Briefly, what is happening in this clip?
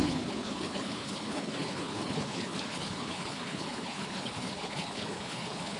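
Steady rain falling through a thunderstorm, with two rolls of thunder rumbling up and fading.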